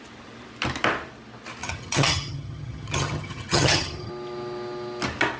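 A few sharp clicks and knocks, then, about three and a half seconds in, a steady electrical buzz from the dishwasher's wash motor for about a second and a half before it cuts off: the motor is trying to start but sounds locked up (seized).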